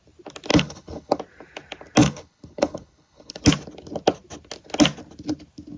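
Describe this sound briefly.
Fingernail picking at the plastic wrap on a hard plastic capsule ball, trying to peel it off.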